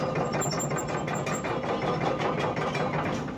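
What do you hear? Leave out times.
John Deere 200 LC excavator's diesel engine running steadily, with mechanical noise over a low, even engine hum.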